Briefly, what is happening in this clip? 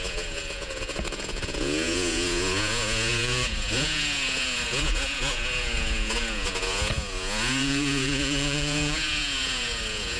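Honda TRX250R quad's two-stroke single-cylinder engine revving high and falling back again and again as it is ridden hard around a dirt track, with a few sharp knocks along the way.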